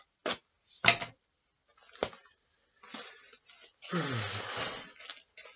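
Bubble wrap and packing paper being handled, crinkling in short sharp bursts, with a longer rustle about four seconds in that has a low sound falling in pitch under it.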